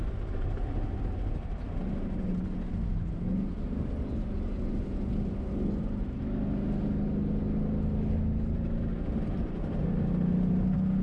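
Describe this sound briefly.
Car engine being driven hard, its note repeatedly rising and falling as the driver accelerates and eases off, over a continuous rumble of road and wind noise.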